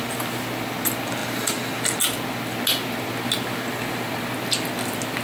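A person chewing pizza, with scattered soft mouth clicks and smacks, the sharpest a little past two and a half seconds in, over a steady low hum.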